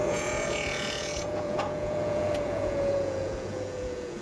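Benchtop chop saw cutting rubber air brake hose: the motor runs with a steady whine, and a harsher rasp comes as the blade goes through the hose about half a second to one and a half seconds in. From about three seconds in, the whine slowly falls in pitch and fades as the saw spins down.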